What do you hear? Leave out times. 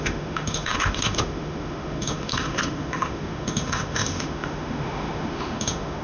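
Computer keyboard keys and mouse buttons clicking sporadically and faintly, in irregular single taps and short clusters.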